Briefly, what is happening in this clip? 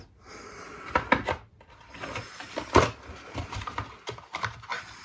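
A person chewing and crunching something close to the microphone, in irregular crackly bursts with scattered clicks.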